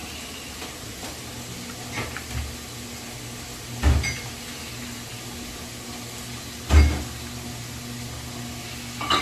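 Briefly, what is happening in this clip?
A kitten leaping at and batting a toy dangling from a wand: about seven scattered soft thumps and knocks.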